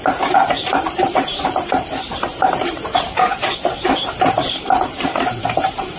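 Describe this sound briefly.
Wooden spatula stirring and scraping chopped onions and chilli powder in a nonstick frying pan, with irregular knocks of the spatula against the pan over a faint sizzle of the onions frying in oil.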